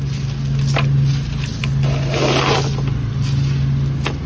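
Small gravel stones clicking as they are picked up and dropped by hand, with a short rattle of a handful of gravel about halfway through, over a steady low hum.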